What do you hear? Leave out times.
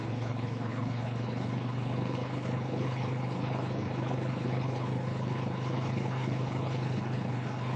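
Polaris 570's single-cylinder engine running steadily while the machine drives along, with no rise or fall in speed.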